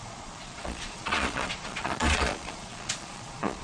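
A door being opened, heard as a series of soft knocks and clicks over about three seconds, the loudest near the middle.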